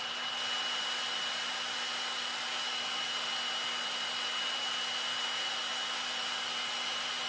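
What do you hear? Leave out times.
Heat gun blowing steadily with a thin high whine.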